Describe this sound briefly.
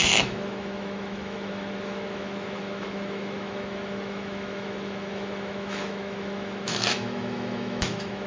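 Stick (arc) welder crackling and sizzling as steel is tack-welded.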